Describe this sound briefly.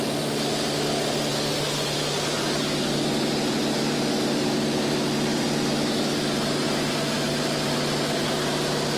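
Mooney 201's four-cylinder Lycoming engine and propeller running steadily at cruise power of about 55%, heard from inside the cabin as a loud, even drone over a steady hiss.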